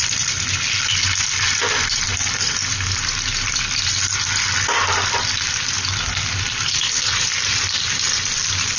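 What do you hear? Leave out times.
Noodle cutlets sizzling and crackling in hot refined oil in a nonstick frying pan as they are laid in one by one, a steady high-pitched frying hiss with scattered sharper pops.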